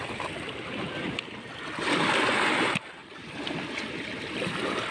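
Water running and washing over a stony shore, swelling for about a second near the middle, with a couple of sharp clicks.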